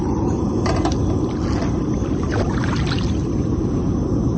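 Lit propane canister camp stove burning with a steady rushing noise, with a few faint light clicks as a frying pan is handled and set on its grate.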